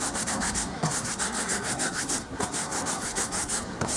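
An Embossing Buddy anti-static pouch rubbed quickly back and forth over a narrow strip of cardstock: a soft, even, rhythmic swishing of many strokes a second. It is the step that takes the static off the paper before heat embossing.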